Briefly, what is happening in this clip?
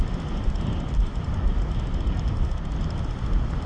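Wind buffeting the microphone: a steady low rumble that swells and dips with the gusts, over a faint wash of surf.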